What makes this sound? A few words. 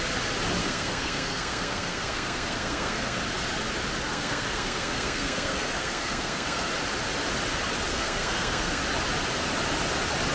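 waterfall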